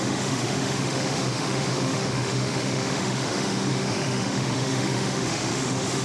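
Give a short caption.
R142 subway train running through the station: a steady loud rumble of steel wheels on rail with a low motor hum.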